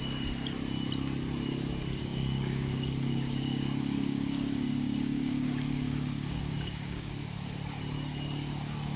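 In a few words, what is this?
rooster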